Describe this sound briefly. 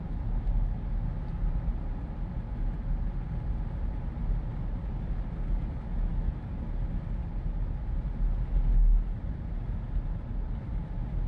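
Jeep Wrangler driving with the windows down: steady low rush of wind buffeting through the open cabin mixed with road noise.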